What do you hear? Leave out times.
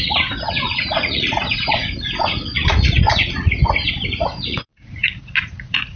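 Chickens calling.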